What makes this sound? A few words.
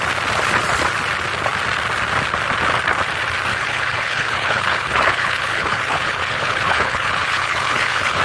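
background noise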